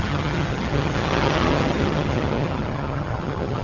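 Small waves breaking and washing on a pebble beach, one swelling about a second in and easing off, with wind rumbling on the microphone.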